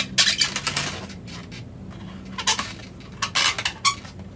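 Marker pen drawn across an inflated latex balloon: a series of short, squeaky strokes with a pause in the middle, a few of them giving a brief rubbery squeal.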